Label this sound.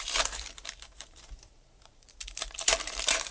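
card pack wrapper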